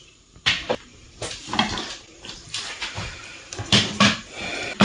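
A kitchen knife cutting raw chicken on a plastic cutting board: about six sharp knocks of the blade hitting the board, the loudest near the end, with wet handling of the meat between them.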